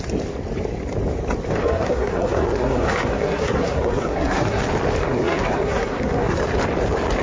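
Wind buffeting the microphone over choppy water slapping and rushing along the hull of a Hobie Adventure Island sail kayak under way, growing louder about one and a half seconds in.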